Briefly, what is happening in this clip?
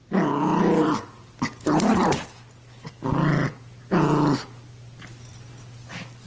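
Maltese puppy play-growling while biting and tugging at a plush toy.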